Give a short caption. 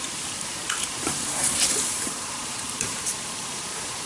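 Scattered small clicks and taps of fingers turning the plastic knobs of a KATO Power Pack Hyper DX model-railway controller.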